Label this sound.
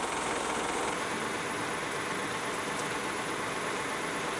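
reversing beeper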